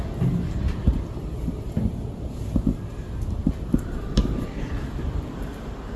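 Footsteps on a concrete floor, an irregular series of low thumps about one to two a second, with low rumble from a hand-held phone being carried.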